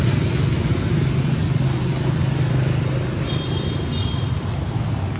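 An engine running steadily nearby, a low, even hum. Two brief high-pitched chirps sound a little past the middle.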